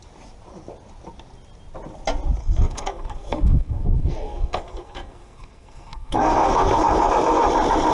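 Ford 8N tractor's four-cylinder engine being cranked with uneven clunks, then catching about six seconds in and running loud and steady. This is its first start after sitting about a year, on a new 12-volt system with the distributor not cleaned.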